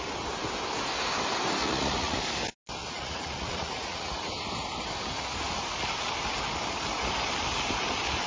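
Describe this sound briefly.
Sea waves churning and breaking into white foam: a steady, dense rushing wash.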